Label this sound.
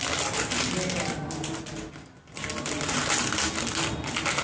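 plastic packet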